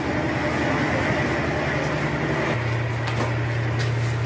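Steady low machine drone with a constant hum. The hum grows stronger about two and a half seconds in, with a few faint clicks over it.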